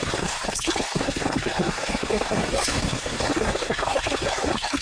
Kolhapur, Motibag Thalim, Kushti
India, Maharashtra, Kolhapur, Kushti, traditional Indian wrestling, In India, wrestling takes place in a clay or dirt pit. The soil is mixed with ghee and other things and is tended to before each practice.
Traditional Indian wrestling isn just a sport - its an ancient subculture where wrestlers live and train together and follow strict rules on everything from what they can eat to what they can do in their spare time. Drinking, smoking and even sex are off limits. The focus is on living a pure life, building strength and honing their wrestling skills.
Wrestlers belong to gyms called akharas, where wrestlers live under strict rules. Wrestlers diets consist of milk, almonds, ghee, eggs and chapattis and each wrestler has a job to do in preparing meals. The sport is on the decline, but there are still many akharas left and some dedicated people who are working to keep this ancient part of Indian culture alive.